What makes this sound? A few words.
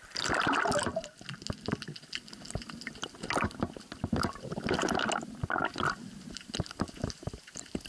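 water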